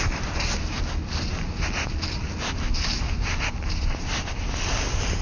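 Footsteps through dry, patchy grass: faint, irregular crunching and rustling.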